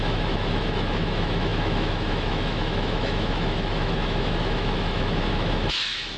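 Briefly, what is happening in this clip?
Steady interior noise of a moving city bus: running gear and road noise with a constant low drivetrain hum.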